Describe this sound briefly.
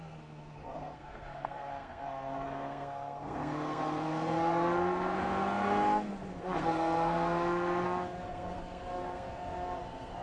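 Car engine heard from on board under hard acceleration.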